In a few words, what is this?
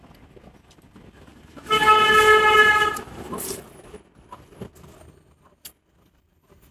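horn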